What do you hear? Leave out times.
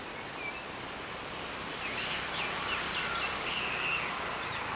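Outdoor ambience.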